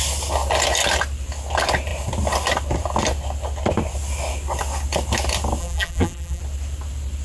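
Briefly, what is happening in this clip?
Soft clicks, taps and rustles of makeup items being handled, scattered irregularly, over a steady low hum.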